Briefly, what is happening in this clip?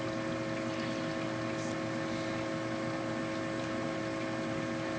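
Steady background hum and hiss, with several steady tones held throughout, and a couple of faint ticks.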